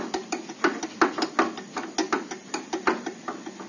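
Cell-holder shaft of a spectrophotometer being worked back into its socket in the side of the housing by hand, giving a run of quick, irregular clicks, about five a second.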